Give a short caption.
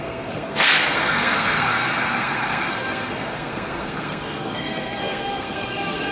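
Kintetsu electric train running into the station.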